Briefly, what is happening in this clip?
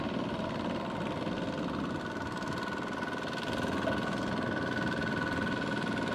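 Two-wheel walking tractor's single-cylinder diesel engine running under load while it pulls a loaded trailer through a muddy rice field.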